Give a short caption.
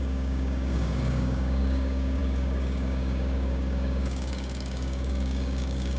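Vermeer SC552 stump grinder running steadily with its cutter wheel grinding into a Bradford pear stump.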